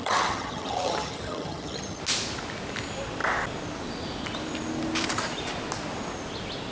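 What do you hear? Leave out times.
Sharp thwacks of disc golf drives thrown through trees.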